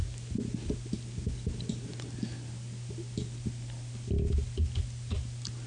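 A steady low hum, with soft low thumps and faint clicks scattered through it. The loudest thumps come in a short cluster about four seconds in.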